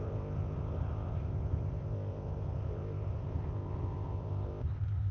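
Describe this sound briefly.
Turbocharged 427 cubic-inch LS-based V8 of a 1961 Buick Skylark drag car, heard loud from inside the cabin, running steadily with a deep rumble.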